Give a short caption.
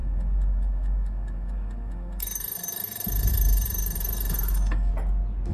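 Rapid, even ticking like a clock over a deep low rumble.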